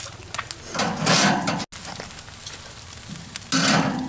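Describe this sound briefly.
Beef sizzling on a metal barbecue grill grate, in two short bursts of hissing with scattered sharp clicks.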